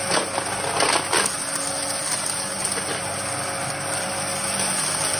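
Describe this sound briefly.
Upright bagless vacuum cleaner running steadily on carpet, a motor hum with a high whine.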